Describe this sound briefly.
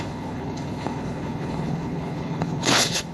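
Rustling and light knocking inside a vehicle cab over a steady low hum.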